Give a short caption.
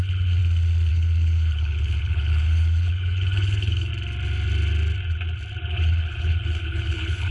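Suzuki Intruder C800's V-twin engine running as the motorcycle rides at low speed, its note rising and falling with the throttle and easing off briefly a few times; the engine is new and still being run in.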